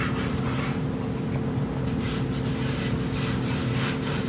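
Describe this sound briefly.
Cloth wiping and rubbing against a wooden kitchen cabinet in soft, irregular scratchy strokes, over a steady low hum.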